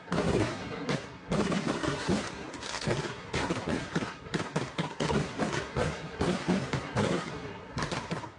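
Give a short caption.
Aerial fireworks display.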